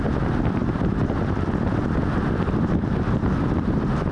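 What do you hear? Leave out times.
Steady road and wind noise of a car travelling at expressway speed, an even rushing sound with no engine note standing out and no change in level.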